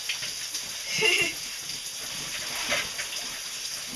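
Cave stream water running steadily in the passage, with a person's voice heard briefly about a second in.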